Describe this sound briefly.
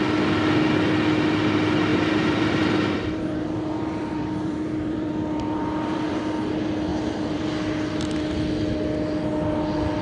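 John Deere 7930 tractor's six-cylinder diesel engine running steadily under load while pulling a power harrow, with a steady engine tone.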